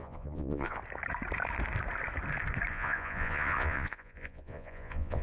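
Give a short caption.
Stream water heard from under the surface through a submerged camera: a muffled, steady rushing and bubbling.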